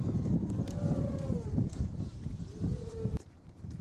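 Wind buffeting the microphone, with the faint whine of a small Eachine Blade FPV quadcopter's motors rising and falling in pitch twice as it flies. The rumble drops away near the end.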